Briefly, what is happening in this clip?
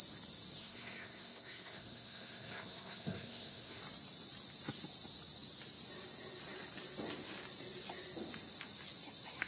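Steady high-pitched insect chorus drones without a break.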